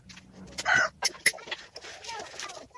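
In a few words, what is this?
chicken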